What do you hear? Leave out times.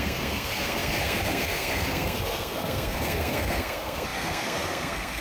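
Small surf waves washing onto a sandy beach, with wind buffeting the microphone in an uneven low rumble.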